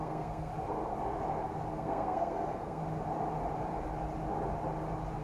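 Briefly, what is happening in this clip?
Bangkok MRT metro train running along its elevated viaduct, heard from inside the carriage: a steady rumble of the train in motion with a constant low hum.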